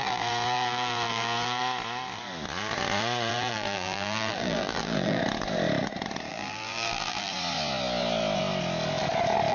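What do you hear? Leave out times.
Stihl MS070 two-stroke chainsaw cutting into a tree trunk under load, its engine pitch wavering up and down as it bites.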